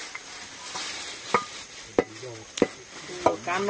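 Dry smoked meat being handled on a bamboo slat rack: a crisp rustling and crackling, with four sharp clicks or snaps spread through the second half.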